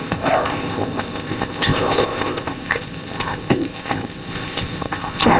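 Close-miked chewing and mouth sounds of a man eating a grilled oyster, with scattered small clicks and a louder burst about five and a half seconds in.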